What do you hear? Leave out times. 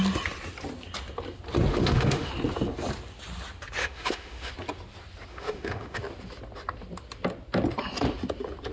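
Plastic interior door trim panel of a 2013 Kia Optima being pried and pulled off the door: its retaining clips pop loose and the panel knocks against the door in a series of separate thunks and clatters.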